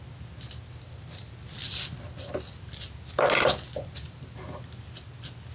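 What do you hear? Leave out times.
A craft knife blade cutting sticker paper in a few short, scratchy strokes.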